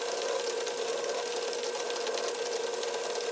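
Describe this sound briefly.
Small metal lathe running with its four-jaw chuck spinning.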